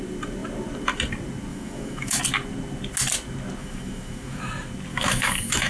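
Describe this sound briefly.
Computer keyboard being typed on in irregular short runs of keystrokes, with a few sharper, louder clicks, over a faint steady hum.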